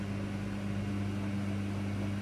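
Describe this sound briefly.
Daewoo DWD-FT1013 front-loading washing machine running in its service test mode.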